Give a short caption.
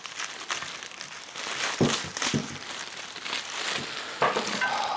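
Plastic packaging wrap crinkling and rustling as steel stand parts are unwrapped by hand, with irregular thunks and knocks as the parts are handled and set down on a wooden bench.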